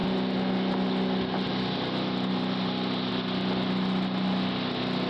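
Ski boat's engine running steadily at speed, a constant drone, with the rushing hiss of spray thrown up by a barefoot skier's feet skimming the water alongside.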